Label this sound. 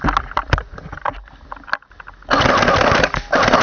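airsoft gun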